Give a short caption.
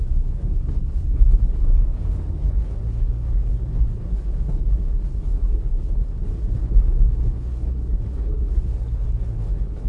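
Car driving on city streets: a steady low rumble of engine and road noise.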